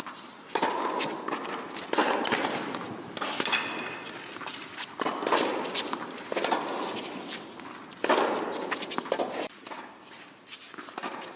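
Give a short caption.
Tennis rally in an echoing indoor court.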